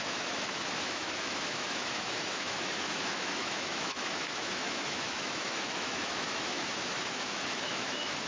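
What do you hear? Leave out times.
A waterfall: water rushing steadily over a broad, tiered cascade, a loud and unbroken noise throughout.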